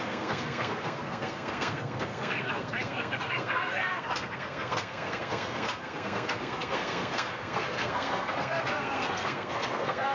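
Underground man-riding train carrying miners along a colliery roadway, its carriages rattling and clattering steadily on the rails with scattered metallic clanks.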